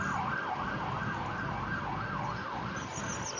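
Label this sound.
siren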